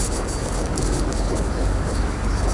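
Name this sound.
footsteps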